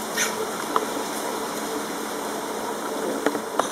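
Male Grand Cayman blue-throated anole (Anolis conspersus) giving a brief, faint, high-pitched vocalisation about half a second in during an aggressive face-off. A few faint ticks follow later.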